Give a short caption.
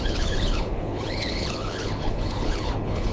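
Fishing reel cranked in short repeated bursts, a whirring with a slight wavering whine, as a hooked fish is reeled in on a bent rod. A steady low rumble of wind and water runs underneath.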